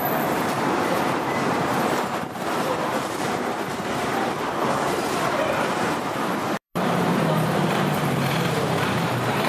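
Steady, dense outdoor noise with no clear tones, cut off to silence for a moment about three-quarters of the way through.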